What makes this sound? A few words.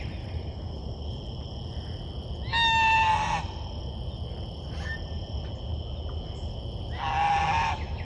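goose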